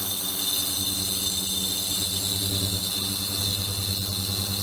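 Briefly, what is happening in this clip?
Ultrasonic tank (72 kHz, 300 W) running: a steady buzzing hum with a high hiss from the bath.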